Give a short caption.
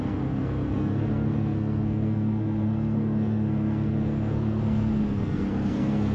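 Jet ski engine running steadily at cruising speed, with water spray rushing past the hull.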